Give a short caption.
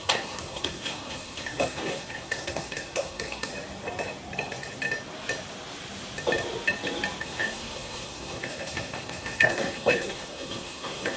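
Small hard objects being handled: irregular clinking, tapping and scraping.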